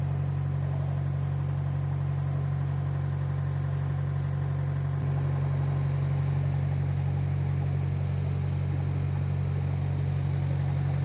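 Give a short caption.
Narrowboat's diesel engine running steadily at cruising speed, a low even chug.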